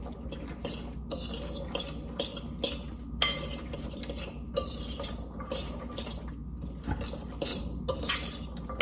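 A metal fork stirring chickpeas and mayonnaise in a glass mixing bowl: irregular clinks and scrapes of the fork against the glass, several a second, the sharpest about three seconds in and again near the end.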